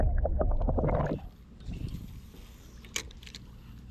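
Water sloshing and gurgling heard through a submerged microphone, muffled and churning, which stops abruptly about one and a half seconds in. After that there is only a quiet low water-and-wind background, with a single sharp click a little past the middle.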